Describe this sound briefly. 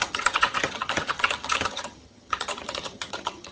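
Typing on a Krux Atax Pro RGB mechanical keyboard with stock Outemu Red linear switches.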